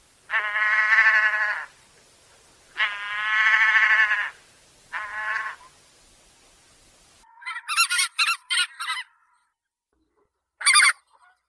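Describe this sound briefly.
Emperor goose calling.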